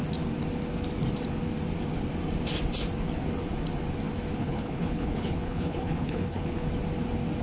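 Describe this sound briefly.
Eating with the hands.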